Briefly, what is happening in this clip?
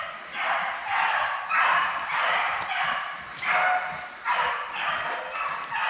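Pack of beagles baying as they run a rabbit track, many voices overlapping.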